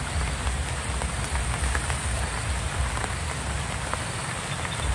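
Steady patter of rain, an even hiss of fine drops, over a low uneven rumble.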